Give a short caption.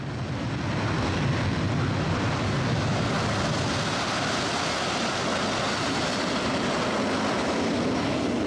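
KT-1B Woongbi single-engine turboprop trainers flying past in formation, a steady loud drone of engines and propellers.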